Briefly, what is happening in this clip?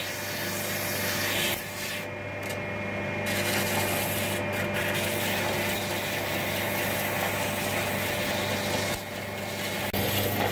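Bench belt sander running, a knife's linen micarta handle pressed against the moving abrasive belt to grind it to shape: a steady motor hum under a grinding hiss that swells and eases as the handle is worked.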